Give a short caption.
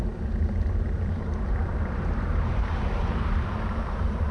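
Loud, steady low rumble of wind on a GoPro microphone riding on a moving recumbent trike, with road noise beneath it. A woman's voice speaks in short stretches, half buried in the rumble.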